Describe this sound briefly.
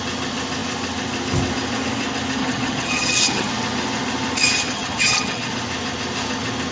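Meat band saw running with a steady hum.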